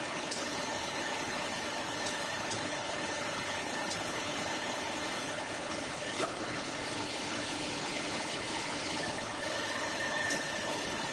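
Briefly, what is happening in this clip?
Soft plastic lure injection machine running with a steady hum holding several constant tones.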